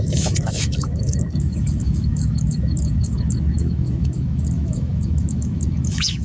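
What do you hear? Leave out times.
Wind buffeting the microphone as a steady low rumble.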